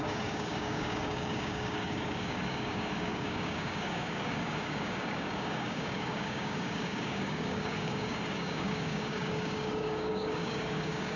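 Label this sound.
electric locomotive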